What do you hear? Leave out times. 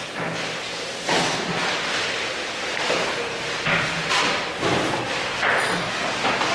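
Indistinct voices, with scattered knocks and footsteps, inside a stone building.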